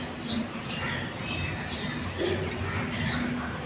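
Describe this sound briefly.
Small birds chirping outdoors: a scatter of short, high calls throughout, over a faint steady low hum.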